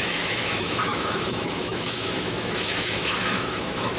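Flour-coated rump roast searing in hot oil in a skillet: a steady sizzling hiss that swells and eases unevenly.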